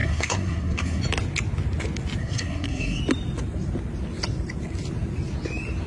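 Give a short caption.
Small scattered clicks and crackles from hands tearing apart a charred whole grilled frog, over a steady low rumble.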